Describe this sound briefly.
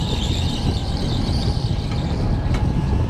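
Go-kart driven at speed, heard from onboard.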